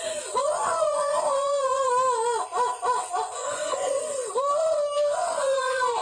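A woman wailing and sobbing with overwhelming emotion, in long, drawn-out, wavering cries broken by short breaths about every two seconds.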